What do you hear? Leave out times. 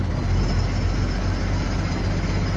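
Ashok Leyland BS-6 bus running on the road with a steady low engine drone.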